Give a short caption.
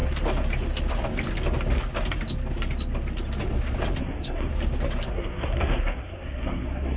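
Doosan DX55 mini excavator's diesel engine running under load, heard from the cab, its low drone swelling and easing as the hydraulics work the arm and bucket through soil. Scattered clicks and knocks run through it.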